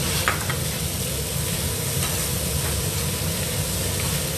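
Fried tofu and shredded carrot sizzling in oil in a stainless steel wok while a wooden spatula stirs and scrapes, with a few sharp clicks of the spatula against the pan about half a second in. A steady low hum runs underneath.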